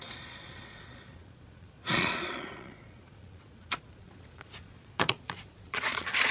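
A man sighs about two seconds in, in dismay over a smeared autograph card. A few light clicks follow, then rustling near the end as a foil card pack is taken from the box.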